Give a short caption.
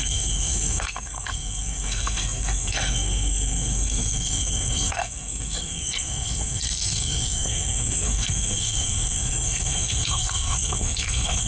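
Steady high-pitched insect chorus, a continuous shrill buzz, with a few sharp clicks scattered through it.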